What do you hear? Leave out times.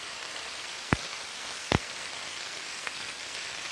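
Steady outdoor hiss picked up by a phone microphone, with four sharp clicks or knocks spread through it.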